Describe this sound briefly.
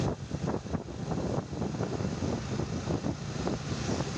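Motorcycle engine running steadily while riding along a road, with wind and tyre noise.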